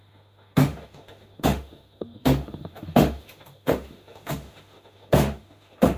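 Hands slapping down on a sheet of slime spread on a tabletop: nine sharp thumps, evenly spaced a little under one a second.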